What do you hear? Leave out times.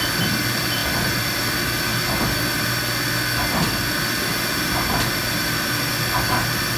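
1998 Haas HS-1RP CNC horizontal mill running a machining program, its spindle turning a small cutting tool at the work. There is a steady hum with several constant tones.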